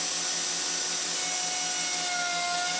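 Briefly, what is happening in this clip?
A dust collector hums steadily.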